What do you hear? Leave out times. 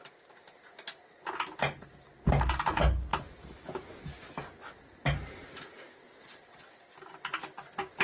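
Ratcheting spanner clicking in repeated short bursts with pauses, as it winds a nut along a threaded draw bar that presses a new bearing into a motorcycle swingarm pivot; occasional metal-on-metal clinks between.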